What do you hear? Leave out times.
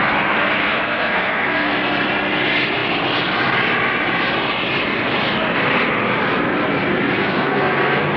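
Loud, steady engine noise with a few low hums that shift slowly in pitch.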